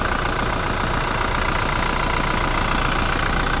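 2019 Toyota Fortuner's four-cylinder turbodiesel idling steadily, heard close up in the open engine bay. It runs smoothly and quietly.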